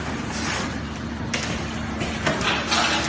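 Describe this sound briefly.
Two-cavity PET stretch blow molding machine running: a string of short hisses of compressed air and sharp mechanical clacks as its pneumatic cylinders and molds cycle, over a steady hum.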